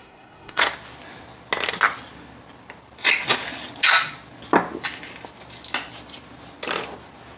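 A plastic spice jar of garlic powder being handled, shaken and opened over a glass bowl: about ten short rattling clicks and scrapes at uneven intervals, the loudest about halfway through.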